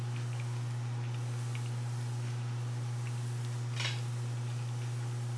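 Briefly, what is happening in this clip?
A steady low electrical or motor hum, unchanging throughout, with a few faint scattered clicks and taps.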